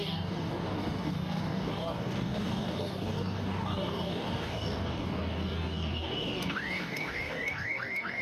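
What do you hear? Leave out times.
Busy market street noise: people talking in the background, vehicle engines running and horns tooting, with a few sharp knocks along the way.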